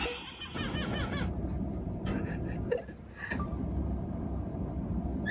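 Cockatiel imitating human laughter: a warbling 'ahaha' call lasting about a second and a half near the start, then a few short chirps, a sharp click about two and a half seconds in, and a rising chirp near the end.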